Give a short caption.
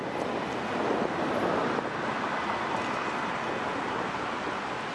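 Steady roar of city traffic mixed with wind buffeting the microphone.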